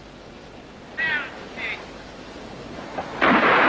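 Starting pistol shot about three and a half seconds in, at once followed by a crowd roaring as a sprint race starts. Before it, a hushed hiss of old film sound broken by two brief high calls about a second in.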